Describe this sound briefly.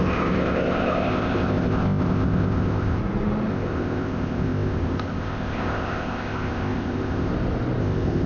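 Huck Cycles Stinger 3000 electric motorbike at a steady cruise: a steady electric motor whine of several tones over wind buffeting and road noise.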